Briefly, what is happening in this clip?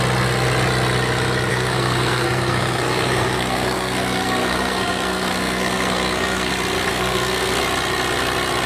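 Farm tractor engine running steadily at a tractor pull.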